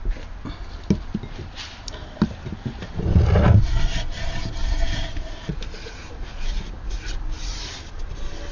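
Hand-handling noises: small taps of fingers scooping butter from a ceramic bowl, then a heavier scrape and knock about three seconds in as a large clay pot is tipped over on the wooden table. After that, a hand rubs and smears butter around the dry inside of the unglazed clay pot in short scraping strokes.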